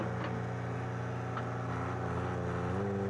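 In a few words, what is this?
tractor engine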